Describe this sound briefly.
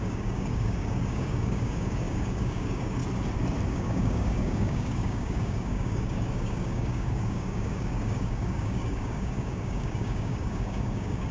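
Steady engine and road noise heard from inside a vehicle's cabin while driving at highway speed.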